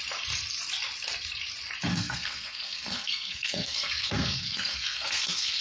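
Pieces of meat sizzling as they are sautéed in a hot pan, a steady hiss with a few knocks of a cooking utensil against the pan around the middle.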